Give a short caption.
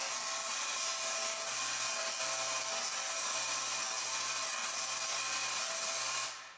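Large Tesla coil firing.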